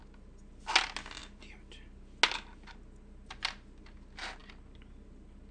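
PBT plastic keycaps clacking as they are handled: a few sharp, separate clicks spread over several seconds, the loudest about half a second in and another about two seconds in.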